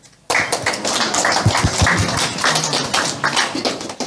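Audience applauding: a dense patter of many hand claps that starts suddenly about half a second in and thins out near the end.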